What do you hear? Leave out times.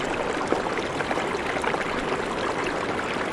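Shallow river flowing over stones, a steady rushing of water.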